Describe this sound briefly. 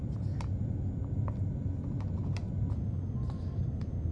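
Disposable wooden chopsticks stirring sauce into instant noodles in a paper cup bowl, with scattered light clicks and scratches of the sticks against the bowl over a steady low hum.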